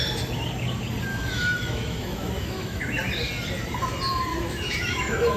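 Several birds chirping and calling at once, with short chirps and brief whistles overlapping, over a steady low background noise.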